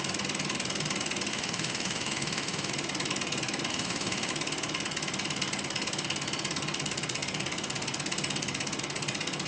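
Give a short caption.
Small model Stirling hot-air engine running steadily, its crank linkage and piston making a fast, even mechanical rattle.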